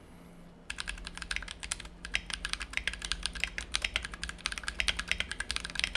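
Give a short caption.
Mechanical keyboard typed on fast and without pause.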